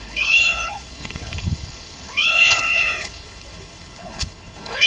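Domestic cat meowing three times, about two seconds apart. Each meow rises at the start and then holds its pitch, and the third begins near the end.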